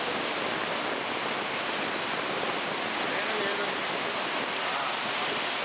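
Floodwater rushing, a loud, steady, unbroken noise of fast-flowing water.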